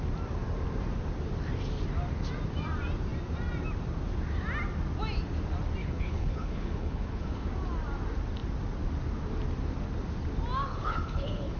Langel Rheinufer, Köln, Deutschland - Eine Mutter mit Kind und Hund, im Hintergrund ein Schiff
Am Rheinufer, etwa 3-4 Meter oberhalb des Strandes aufgenommen. Eine Frau mit Kind und Hund spielen am Wasser. Im Hintergrund rauscht ein Rheinschiff.
This recording was done on the bank of the Rhine, about 3-4 meters above the beach. A woman with child and a dog are playing at the water. In the background a sounds a ship.
Cologne, Germany, 9 March